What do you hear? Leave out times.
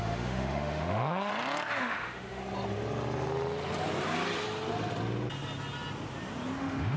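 Performance car engines revving and rising and falling in pitch as cars pull away one after another.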